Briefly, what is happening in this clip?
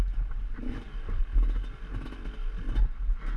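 GasGas enduro motorcycle's engine revving up and down unevenly as the bike is ridden slowly over rocks in a stream bed, with repeated knocks as the bike strikes the rocks.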